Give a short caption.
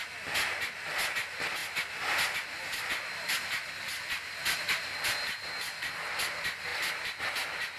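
Steam hissing from Union Pacific 844, a 4-8-4 steam locomotive standing at rest, with a thin steady high tone and rapid irregular crackling over the hiss.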